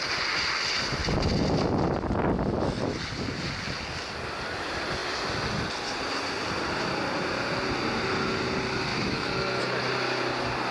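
Wind buffeting the microphone over surf, with a loud rush about one and a half seconds in, while a Toyota Innova drives through shallow water on wet sand; its engine's steady hum comes through in the second half.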